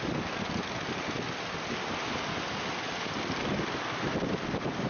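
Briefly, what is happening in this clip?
Rough surf and wind buffeting the microphone, a steady rushing noise, with the motors of small outrigger fishing boats running beneath it.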